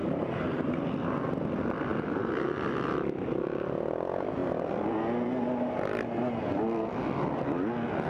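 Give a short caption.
Single-cylinder two-stroke engine of a 2015 KTM 200 XC-W dirt bike under hard riding, its pitch rising and falling again and again as the throttle opens and closes and the gears change.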